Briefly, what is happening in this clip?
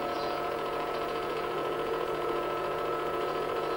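Home-movie film projector running: a steady whir and hum with hiss.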